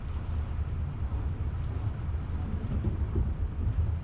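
Wind buffeting the microphone: a steady, uneven rumble with a hiss over it.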